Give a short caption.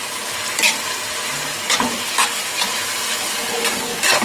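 Ground chicken and sauce sizzling in a steel wok as a metal spoon stirs them.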